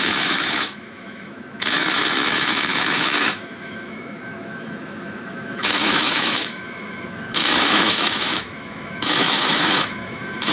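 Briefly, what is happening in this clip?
Electric welding arc crackling in eight separate bursts while seat-mounting brackets are tacked and welded.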